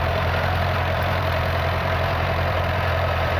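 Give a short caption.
Vintage David Brown tractor's engine running steadily while its front loader digs and lifts a bucket of soil.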